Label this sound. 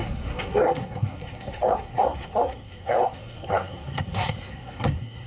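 dog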